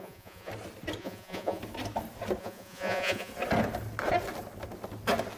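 Rubber door gasket of an Atlant refrigerator being pressed by hand into the groove in the door: a run of small clicks and rubbing sounds, with a louder knock a little past halfway and another near the end.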